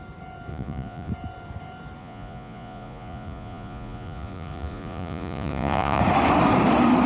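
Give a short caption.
Level-crossing warning alarm ringing steadily, with occasional low rumbles from road traffic.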